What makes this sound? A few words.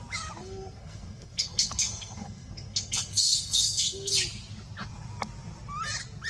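monkey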